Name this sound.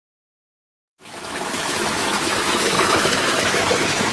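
flowing water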